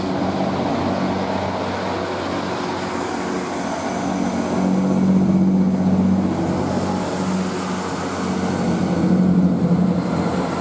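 Great Western Railway Class 165 diesel multiple unit's underfloor diesel engines running steadily at the platform, a low engine hum that swells twice, about halfway through and near the end.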